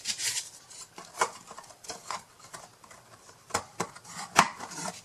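Thin wooden craft-kit panels being handled and fitted together by hand: scattered light clicks, taps and rubbing as tabs are pushed into slots, with two sharper knocks in the second half.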